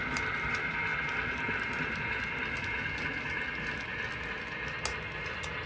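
Model railroad freight cars rolling along the track: a steady rolling hiss of metal wheels on the rails, with scattered light clicks as the wheels pass rail joints.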